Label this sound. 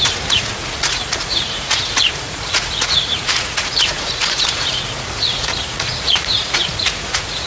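clicks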